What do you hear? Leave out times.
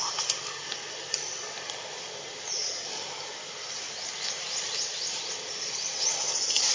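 Infant long-tailed macaque giving short whimpering cries, each a quick rise-and-fall.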